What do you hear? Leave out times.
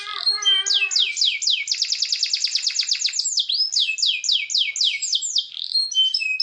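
Domestic canary singing long, very fast rolling trills, high-pitched.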